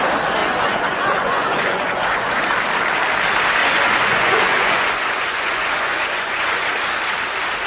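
Audience applause after a joke: a dense, steady wash of clapping that eases off a little toward the end.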